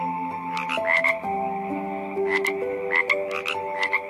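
Frog croaking, short calls in little groups of two or three about once a second.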